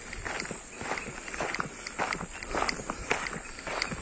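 Footsteps on a dirt and gravel road, a person walking with faint, irregular crunching steps about two a second.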